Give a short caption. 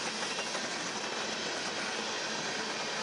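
Union Pacific coal train's hopper cars rolling past at speed: a steady, loud rumble and clatter of steel wheels on rail, with a faint high wheel squeal now and then.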